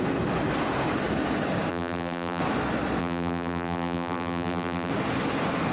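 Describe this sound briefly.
Wind rushing over a camera mounted behind a motorcycle's windscreen, with the bike's engine running underneath.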